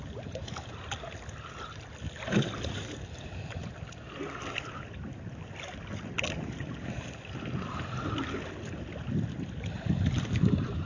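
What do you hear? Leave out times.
Wind buffeting the microphone and sea water slapping against the hull of a drifting outrigger boat, with scattered clicks and knocks.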